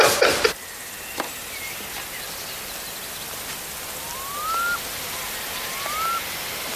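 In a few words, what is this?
bird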